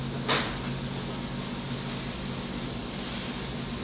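Steady low machine hum of room equipment, with one short sharp click about half a second in.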